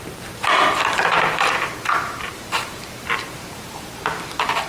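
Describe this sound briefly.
Metal rubber dam clamp in clamp forceps clicking and scraping against a plastic typodont molar as one side of the clamp is released and reseated under the rubber dam sheet to seal it. Scattered sharp clicks and short scrapes.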